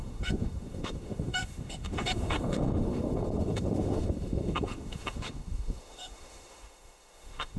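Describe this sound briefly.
Metal detector sounding short, repeated signal tones as its search coil is swept over freshly dug soil, signalling a metal target in the clods.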